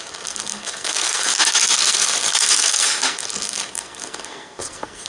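Clear plastic zip-lock bag crinkling and rustling as it is handled and emptied of heat-shrink tubing and small parts. It is loudest in the middle, then a few small clicks near the end as the parts land on the table.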